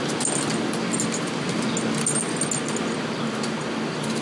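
Light metallic jingling of a small dog's leash clip and harness hardware as the dog moves, in a few short clusters during the first three seconds, over a steady low background hum.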